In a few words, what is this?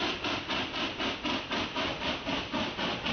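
steam locomotive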